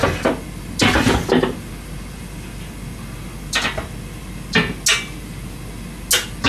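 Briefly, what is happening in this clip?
Kitchen clatter from cookware and utensils being handled: a series of sharp knocks and clinks in small clusters.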